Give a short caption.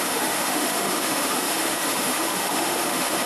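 CNC lathe running, its spindle turning a metal lock pin while the tool cuts it, giving a steady machining noise.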